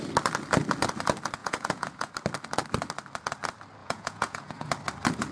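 Blank rifle fire in a mock battle: a rapid, irregular crackle of many shots, several a second, some sharp and close, others fainter and further off.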